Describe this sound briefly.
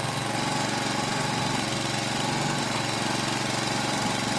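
Kohler 25 hp gasoline engine running steadily under load, driving a small 25-cubic-foot feed mixer that is tumbling chopped hay.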